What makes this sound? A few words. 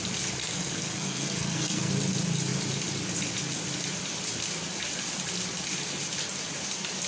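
rain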